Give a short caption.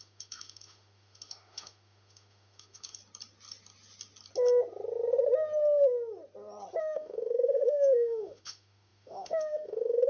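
Albino Barbary dove (puter) cooing.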